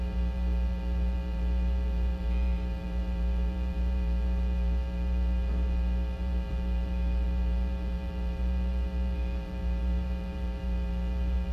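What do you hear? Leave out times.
Steady electrical mains hum with a dense stack of overtones, picked up by the recording chain.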